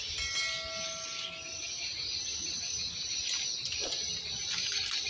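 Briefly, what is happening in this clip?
Steady high-pitched insect drone of a tropical forest edge, with a few faint clicks and rustles of nylon shade-net and string being handled while the net is tied.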